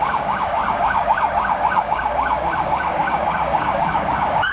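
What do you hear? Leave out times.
Fire brigade emergency vehicle sirens. First there is a pattern of held tones that step between pitches.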